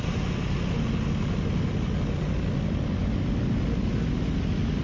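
Sport motorcycle running at a steady speed: a constant engine drone under a dense rush of wind noise, with no revving or gear changes.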